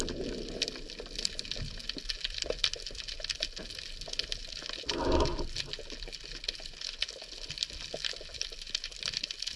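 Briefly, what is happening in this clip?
Underwater ambience picked up by an action camera in its housing: a constant dense crackle of tiny clicks.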